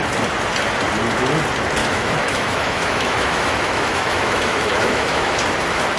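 Steady hiss like rain pattering, with scattered light ticks.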